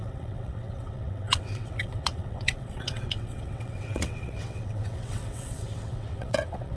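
Small sharp clicks and taps of plastic as a gel polish bottle, its brush cap and a nail tip are handled, a cluster of them one and a half seconds in and two more near the end, over a faint steady low hum.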